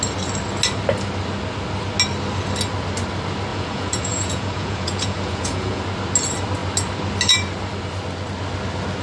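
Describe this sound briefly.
Metal fork clinking against a ceramic bowl of beaten egg and water: scattered light taps.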